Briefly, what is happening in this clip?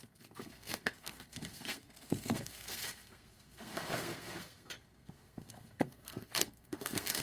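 Paper being handled: irregular rustling, crinkling and tearing in bursts, with a few sharp clicks.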